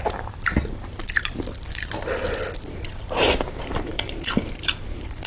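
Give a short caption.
Close-miked, wet mouth sounds of a person chewing and biting into mutton curry and rice eaten by hand: quick smacking clicks throughout, with a few longer, louder wet sounds.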